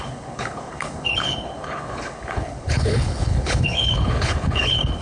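Short high chirps repeated about once a second, like a small bird calling. A low rumbling joins from about halfway through.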